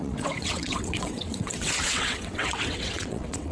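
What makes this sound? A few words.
water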